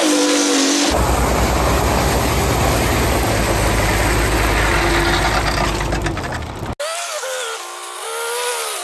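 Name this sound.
dump truck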